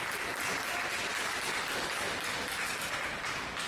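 Applause in a gymnasium after a volleyball rally ends: many hands clapping, dying down a little toward the end.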